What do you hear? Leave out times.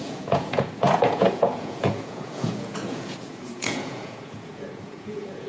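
Whiteboard markers being handled and used on a whiteboard.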